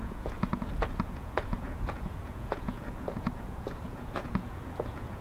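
Footsteps on pavement, hard-soled steps at about two a second, over a low steady rumble.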